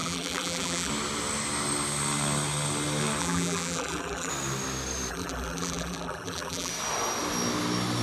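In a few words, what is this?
turboprop aircraft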